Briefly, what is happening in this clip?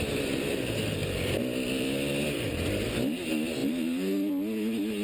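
Dirt bike engine revving up and falling back again and again as the rider accelerates, shifts and rolls off the throttle on a dirt track. The pitch climbs and drops repeatedly.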